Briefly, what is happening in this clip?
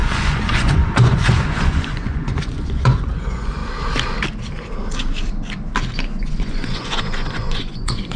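Hands working on a Homelite Super 2 chainsaw's plastic housing and ignition coil: a few sharp clicks and knocks, with rustling and light scraping between.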